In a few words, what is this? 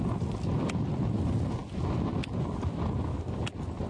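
axe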